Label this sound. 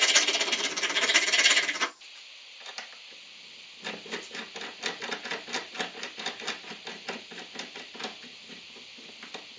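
thread file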